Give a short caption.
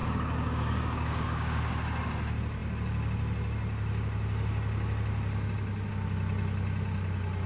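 Swaraj tractor's diesel engine running while it tows a thresher.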